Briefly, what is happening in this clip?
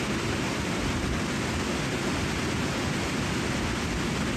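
Water spilling down a concrete weir face and splashing into the pool at its foot: a steady, even rush of falling water.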